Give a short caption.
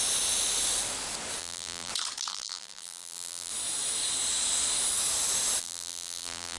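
Aerosol spray-paint can spraying onto pavement in three long, steady hisses. Between them come quick bursts of sharp rattling clicks as the can is shaken.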